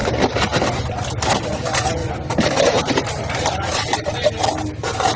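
Irregular clatter, knocks and scraping of bowls and containers being handled on a table.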